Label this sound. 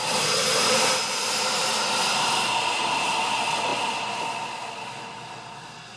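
engine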